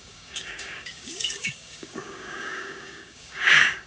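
A man breathing close to the microphone, with a few light handling clicks from the glass soda bottle, and a loud short breath through the nose near the end.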